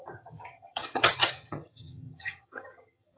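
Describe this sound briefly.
Hands opening and handling a trading card pack or box.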